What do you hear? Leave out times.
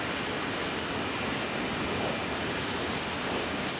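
A freight train of open-top wagons rolling past close by, its wheels clattering steadily over the rails, with a faint thin high tone under the noise.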